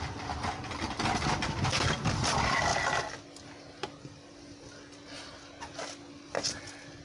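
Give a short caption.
An electric micro scooter with a bigger motor passes close by on paving slabs, its wheels rattling over the slab joints.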